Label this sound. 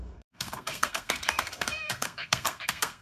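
dog paws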